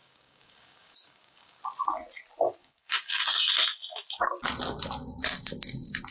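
A ceramic plate clatters and scrapes against a nonstick frying pan as a fried spinach, tofu and egg cake is turned out onto it. About four and a half seconds in, a denser rustling scrape follows as the cake slides off the plate back into the oiled pan.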